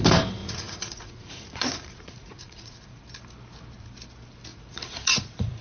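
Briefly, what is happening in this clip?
Small metal jump rings clinking and pliers clicking as the rings are closed and worked into a chainmail weave.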